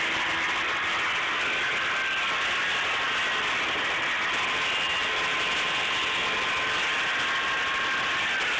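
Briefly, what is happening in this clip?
Snowmobile running under way, a loud, steady engine drone with a thin whine that drifts slightly in pitch.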